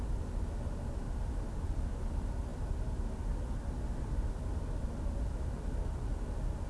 Hiddenseer Str., Berlin, Germany - The Hinterhof from my 3rd floor window. Monday, 3 days after Covid-19 restrictions
The Hinterhof is eerily quiet. It's as if many of those living here don't exist. Maybe they've gone away. I'm not hearing children any more. This tone is often present and sounds no different from always (it is an accidental wind flute from one of the external pipes from the heating system) but it's detail is more apparent with less urban rumble. There's a slightly harmonic hiss associated with it hasn't been clear till now. Also the city's sub bass is more audible. Interesting which sounds are revealed when normal acoustic backdrop changes. There also more sirens, presumably ambulances.
Deutschland, 23 March 2020, 10:24